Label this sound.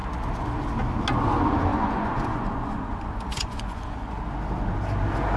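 hand tools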